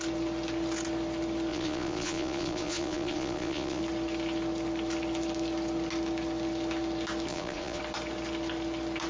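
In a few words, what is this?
scissors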